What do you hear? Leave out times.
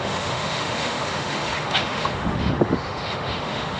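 Steady outdoor background noise.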